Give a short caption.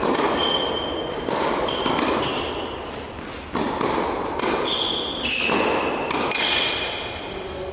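Tennis rally on an indoor hard court: sharp racket strikes and ball bounces, echoing in a large hall, with short high squeaks of shoes on the court surface.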